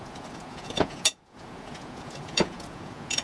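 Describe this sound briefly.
Homemade beer being served from a swing-top glass bottle into a stemmed glass: a scattered series of sharp clicks, clinks and knocks of glass and the bottle's clasp being handled.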